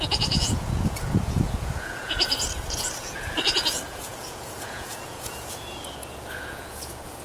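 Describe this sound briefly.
Goat bleating.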